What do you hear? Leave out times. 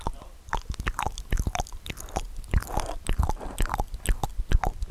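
Wet mouth sounds made into cupped hands held against a microphone: a dense, continuous run of tongue and lip clicks and smacks, with a few brief breathy hisses in between.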